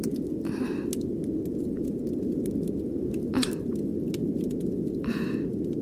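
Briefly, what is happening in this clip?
Crackling wood fire ambience: a steady low rumble with scattered sharp pops and clicks.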